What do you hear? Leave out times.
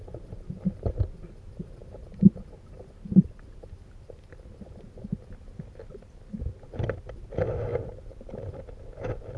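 Muffled underwater water sounds: irregular swishes, gurgles and thumps from a swimmer moving, with bubbles.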